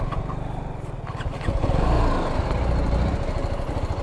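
BMW G310 GS single-cylinder motorcycle engine idling just after being started, with an even low pulse. Its sound swells for a second or so near the middle, then settles back to idle.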